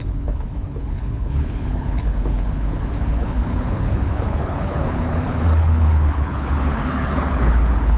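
City street traffic: a steady low rumble of passing cars, with one vehicle growing louder and passing about two-thirds of the way through before fading.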